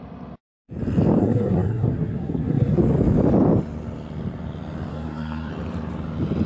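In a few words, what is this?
wind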